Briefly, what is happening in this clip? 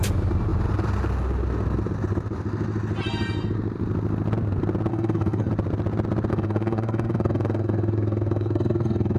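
Z200S motorcycle's exhaust, fitted with an aftermarket SC Project muffler on a 51 mm elbow, running steadily under way.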